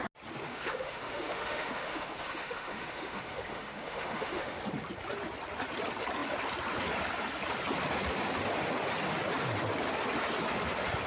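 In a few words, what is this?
sea waves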